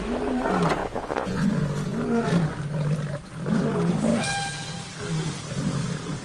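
Lions growling: a steady run of deep growls, each rising and falling in pitch.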